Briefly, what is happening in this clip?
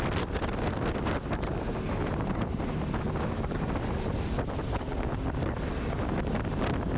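Wind buffeting the microphone of a fast-running open boat, a steady loud rush with the drone of the outboard motors and water rushing along the hull beneath it.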